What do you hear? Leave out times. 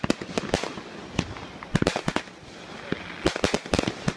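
Aerial fireworks going off: a run of bursts with dense crackling throughout.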